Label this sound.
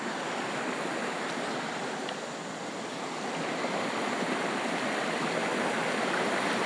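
stream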